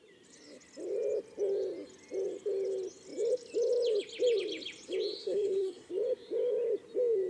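Birdsong: a bird of the pigeon family cooing, a run of low notes at about two a second that begins about half a second in. Smaller birds chirp higher up over it, with a quick rapid trill near the middle.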